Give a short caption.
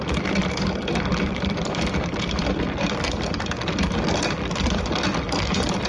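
Ice cubes clinking and rattling against the glass sides of a pitcher of liquid as a spoon stirs it, a rapid, continuous clatter.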